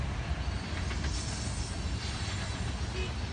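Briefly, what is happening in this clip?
Union Pacific grain hopper freight train rolling past, a steady low rumble of its cars on the rails.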